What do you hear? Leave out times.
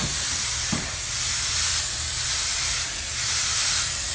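Aerosol spray can hissing in one long continuous spray, wavering a little in loudness as the can is swept back and forth. A few faint knocks can be heard under the hiss.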